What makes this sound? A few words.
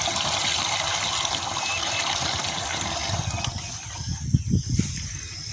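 pouring liquid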